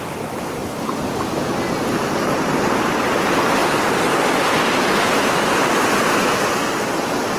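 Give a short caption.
Ocean surf: small waves breaking and washing up a sandy beach.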